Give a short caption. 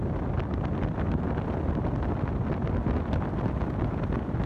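Wind rushing over a phone microphone while travelling along a road, with a steady low rumble of vehicle and road noise.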